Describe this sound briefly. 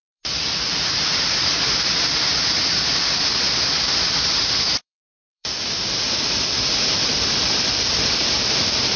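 Waterfall: a steady rush of falling water.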